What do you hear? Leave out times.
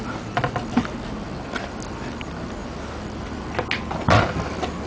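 Handling noise from a small cardboard box being turned and moved about: a scatter of light clicks and taps.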